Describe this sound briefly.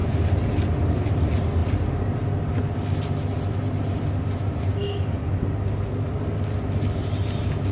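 A steady low hum runs throughout, with scattered short clicks and rubbing from a tissue wiping a plastic MP4-player casing.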